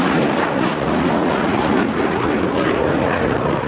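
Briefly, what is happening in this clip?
Lockheed Martin F-35A Lightning II's single Pratt & Whitney F135 jet engine in afterburner during a display manoeuvre: loud, steady jet noise full of crackle.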